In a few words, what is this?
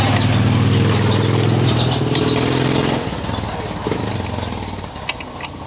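vehicle engine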